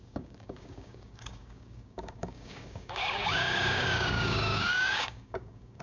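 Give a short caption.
Makita 18V cordless impact driver turning a power punch through a rubber conveyor belt to punch a fastener hole.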